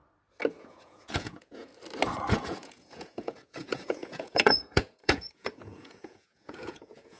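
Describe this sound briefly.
Plastic housing of a Philips Performer Pro vacuum cleaner being handled while it is taken apart.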